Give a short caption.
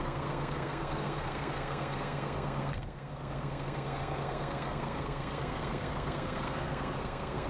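A 2008 Iveco Stralis 500's 13-litre six-cylinder diesel idles while the hazard-light relay ticks steadily.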